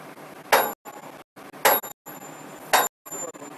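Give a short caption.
Hydraulic rock breaker's steel chisel striking.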